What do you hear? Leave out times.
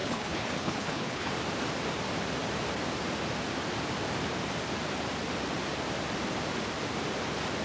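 Steady, even hiss with nothing else heard: the noise floor of a silent home-movie transfer.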